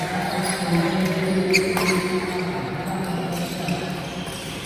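Badminton rally: several sharp racket strikes on the shuttlecock, irregularly spaced, over the steady background murmur of a large sports hall.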